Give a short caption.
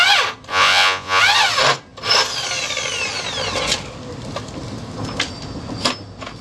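Corded electric drill with a concrete core bit cutting into a concrete wall, pulsed in about eight short bursts, its motor revving up and dropping back each time.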